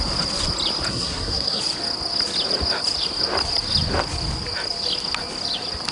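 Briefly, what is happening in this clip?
Steady high-pitched chirring of insects in the grass. Under it come soft, irregular thumps of footsteps through grass.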